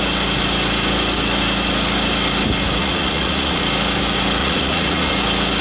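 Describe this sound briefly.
A steady machine hum runs throughout, with a few scattered sharp knocks of a knife on a plastic cutting board as green onions are sliced.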